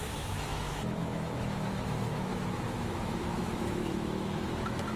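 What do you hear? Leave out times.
Steady street traffic: vehicle engines running and passing close by.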